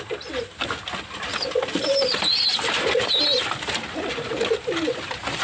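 Domestic pigeons cooing again and again, with wing flaps and scuffling as they crowd together for food, and a few high chirps.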